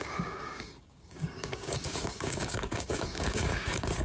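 Scissors snipping through a thin plastic bag, with the plastic crinkling as it is handled. The snips come as a run of small clicks from about one and a half seconds in.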